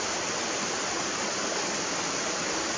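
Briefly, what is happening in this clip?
Shallow stream running over rocks in a narrow rock gorge: a steady, even rushing with a bright hiss and no breaks.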